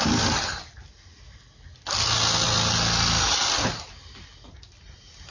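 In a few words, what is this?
electric fillet knife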